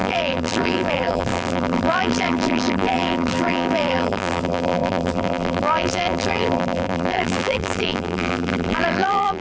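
Vauxhall Nova rally car's engine running flat out at steady high revs, heard from inside the cabin. The note changes about seven and a half seconds in and the level dips briefly near the end.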